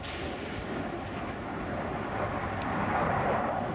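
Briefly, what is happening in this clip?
Steady rumble of amphibious armoured vehicles' engines as they come ashore from the sea.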